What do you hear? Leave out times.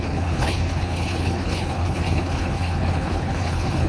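Dennis Dart SLF bus with a Euro 3 Cummins diesel engine, running steadily under way, heard from inside the saloon. A deep engine drone sits under road noise, with a faint steady whine and the odd light knock or rattle.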